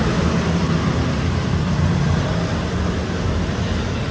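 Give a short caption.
Steady road traffic noise: a continuous low rumble of vehicles running past on a busy street.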